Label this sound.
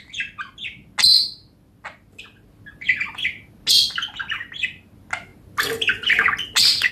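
budgerigar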